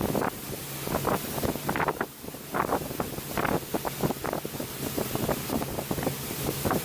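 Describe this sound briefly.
Tow boat's engine running steadily at speed, with wind buffeting the microphone in irregular gusts and the rush of water from the wake.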